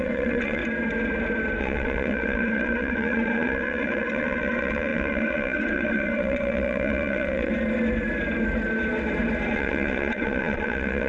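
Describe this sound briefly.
Zero DSR electric motorcycle under way, its motor and drive whining with a pitch that slowly rises and falls with speed, over steady tyre noise on a gravel road.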